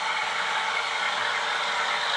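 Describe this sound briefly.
Model trains running on a layout.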